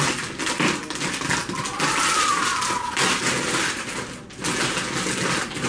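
Crinkly plastic toy packaging being torn open and handled, a dense crackling rustle with sharp snaps that dies down near the end.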